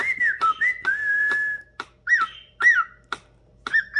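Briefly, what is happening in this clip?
Cockatiel singing to its reflection: a run of short whistled phrases that glide up and down in pitch, with sharp clicks between the notes.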